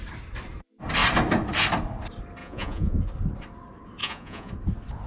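Metal radiator fan shroud being handled into place and bolted down: a few sharp scrapes, knocks and rattles of sheet metal, with a brief cut in the sound about half a second in.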